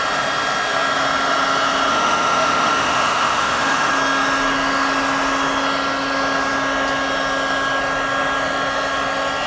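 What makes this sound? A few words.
heat gun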